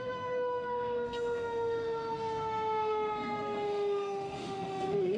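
Emergency vehicle siren: one long held wail that slowly falls in pitch, breaking into a quick up-and-down warble near the end.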